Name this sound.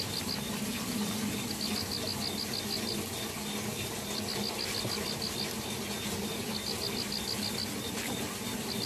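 insect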